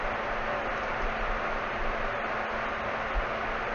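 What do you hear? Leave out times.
Steady low background hiss with a faint steady hum underneath: room tone between remarks, with no distinct sound event.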